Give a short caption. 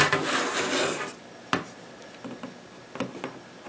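Pencil scratching lines onto a wooden board along a metal ruler, in a few separate strokes.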